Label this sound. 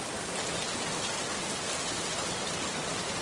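rain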